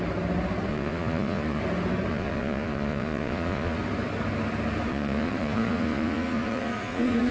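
Modified pulling pickup truck's engine running steadily while hooked to the weight sled, then revving up with a rising pitch and getting louder about six and a half seconds in, just before the pull starts.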